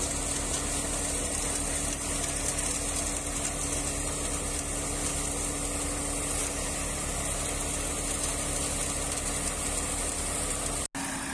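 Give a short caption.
Tractor-driven multi-crop thresher running while threshing paddy: the tractor's diesel engine and the thresher's drum and blower make a steady, even drone.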